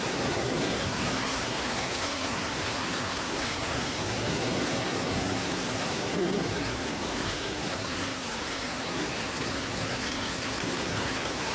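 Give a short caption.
Rain falling steadily, with thunder rumbling low a few times.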